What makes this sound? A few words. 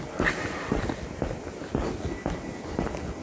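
footsteps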